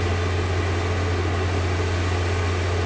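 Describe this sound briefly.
Engine of a large crane running steadily as it holds a water tower's spherical tank aloft: an even, low drone that does not change.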